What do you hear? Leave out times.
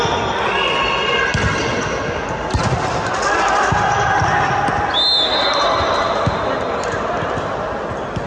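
Volleyball gym sounds: sharp hits and bounces of volleyballs scattered throughout, short high sneaker squeaks on the court floor, and players' voices calling and chattering in a large hall.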